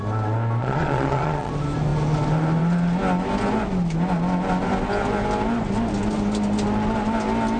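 Rally car engine heard from inside the cockpit, pulling hard at high revs. Its note climbs about half a second in, then holds high with two brief dips as the driver lifts or shifts.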